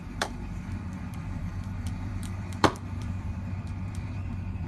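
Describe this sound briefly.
Axe chopping into a block of wood set on a tree stump.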